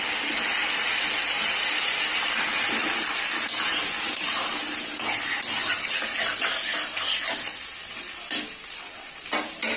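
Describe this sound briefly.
Spice paste sizzling in oil in a karahi while a spatula stirs and scrapes the pan.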